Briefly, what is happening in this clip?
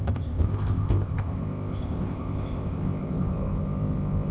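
Iveco truck's diesel engine heard from inside the cab while driving, a steady low running sound whose pitch rises and falls as the truck speeds up and slows.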